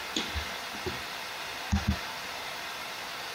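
A few faint computer mouse clicks, with a louder double click a little past halfway.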